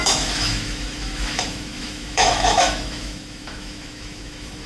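A slotted spatula stirring and scraping mutton and chopped tomatoes in a metal kadai, a few strokes in the first three seconds, over a low sizzle of the frying masala. The stirring stops about three seconds in, leaving the faint sizzle.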